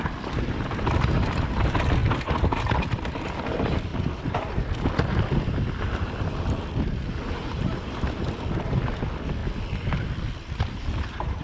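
Wind buffeting the camera's microphone while a mountain bike descends a dirt trail at speed, with the tyres rumbling over the ground and the bike rattling and knocking over bumps.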